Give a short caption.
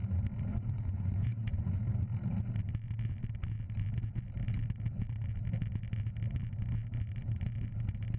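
A motor vehicle's engine running at a steady speed, a constant low drone with no revving up or down, mixed with continuous rumbling and crackling noise.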